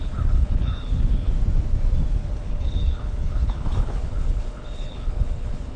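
Blue jay calling: four or five short, harsh, slightly falling calls spaced a second or two apart, over a low rumble.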